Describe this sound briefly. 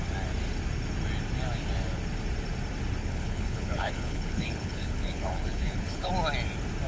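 Indistinct distant voices over a steady low rumble.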